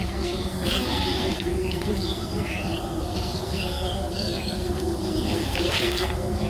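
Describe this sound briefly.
Outdoor pond ambience: a steady low hum with scattered short bird chirps over it, and faint sloshing of water as a man gathers a cast net by hand.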